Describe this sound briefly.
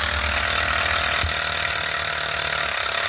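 Enjomor Ross-yoke Stirling engine, fired by a lighter-gas burner, running steadily: a continuous mechanical running noise from its pistons and yoke linkage, over the even hiss of the gas flame.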